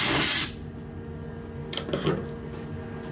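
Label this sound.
spray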